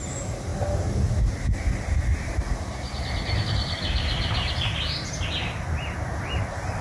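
A songbird singing one short phrase: a fast trill, then a rising note and a few separate notes. It comes over a low rumbling noise on the microphone.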